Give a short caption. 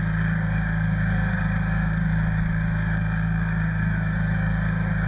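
Engine of a vehicle towing a sled on a rope.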